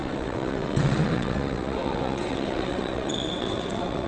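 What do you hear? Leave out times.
Ecuavoley ball thuds on the hands and the wooden court of an indoor sports hall, a few sharp impacts with reverberation over the hall's murmur of voices.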